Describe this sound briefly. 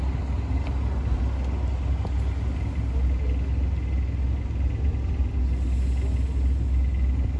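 Gas-station air machine inflating a car tyre through a hose chuck held on the valve: a steady low rumble with an even hiss over it.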